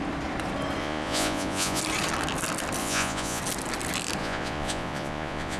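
Steady urban background with a low traffic rumble, and scattered small clicks and crackles through the middle.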